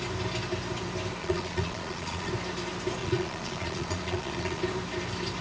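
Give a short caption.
The water pump of a 200-gallon aquarium humming steadily, with the tank's circulating water trickling and bubbling.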